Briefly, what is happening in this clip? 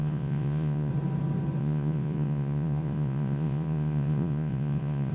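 Airbus A319 cabin noise while taxiing: a steady, loud drone of the jet engines.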